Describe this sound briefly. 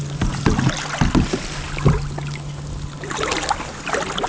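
Water splashing and sloshing at a boat's side as a landing net is dipped and lifted out of the river and a sturgeon is let go.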